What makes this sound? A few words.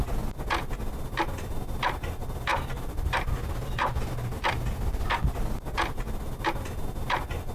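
clock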